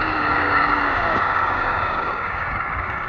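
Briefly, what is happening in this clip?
Electric hydraulic pump of a radio-controlled CAT wheel loader running with a steady whine as the forks lift and lower a track section.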